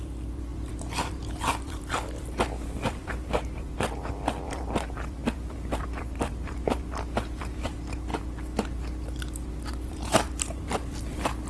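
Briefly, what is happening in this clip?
Close-up crunching and chewing of a squeezed, batter-coated deep-fried gulab jamun: a steady run of crisp crackles and crunches from the fried batter crust, over a faint low hum.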